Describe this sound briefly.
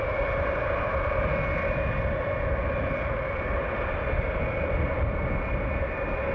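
Turbofan engines of a large military jet taxiing at low power: a steady engine whine in several tones over a low rumble.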